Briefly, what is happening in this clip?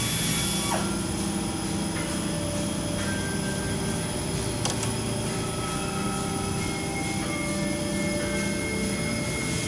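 Twin-turret CNC lathe machining a metal bar under flood coolant.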